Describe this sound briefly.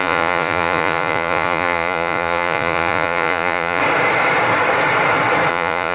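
MSR XGK EX pressurised liquid-fuel stove burning at full output with its standard burner cap and no noise damper: a steady, noisy roar of the burner flame that holds even throughout.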